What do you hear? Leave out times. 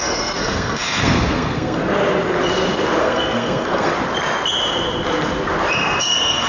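Celluloid table tennis balls bouncing on tables and bats, a scatter of short, sharp, ringing clicks at irregular intervals, heard in a large, echoing hall.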